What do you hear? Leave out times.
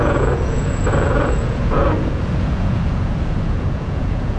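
Steady wind rumble on the helmet or handlebar camera's microphone while cycling, over road traffic noise.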